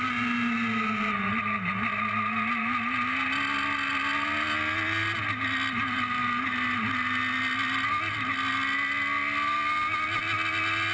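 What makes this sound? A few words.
race car engine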